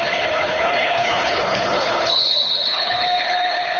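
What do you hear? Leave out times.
Live sound of an indoor basketball game: a basketball bouncing on a hardwood court with players' voices, in a large echoing sports hall.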